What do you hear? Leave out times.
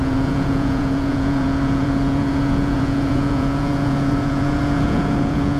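Triumph Street Triple 765 RS inline-three engine through its Yoshimura exhaust, running at a steady cruise.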